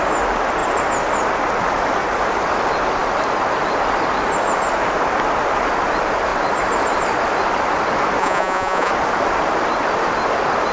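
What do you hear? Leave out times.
Shallow mountain river flowing steadily over stones, a constant rushing hiss.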